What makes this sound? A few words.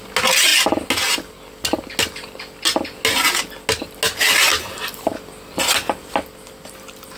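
spoon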